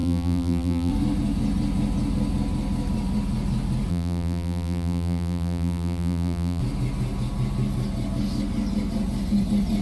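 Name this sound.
truck engine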